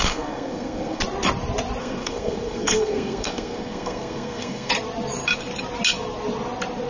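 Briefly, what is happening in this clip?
Stick welder striking and briefly holding an arc on a steel tube joint: a series of short, sharp crackling bursts.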